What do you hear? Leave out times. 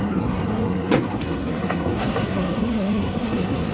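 Service truck's inline-six engine running with the PTO engaged, driving the hydraulics that work the outriggers and crane boom: a steady hum and drone.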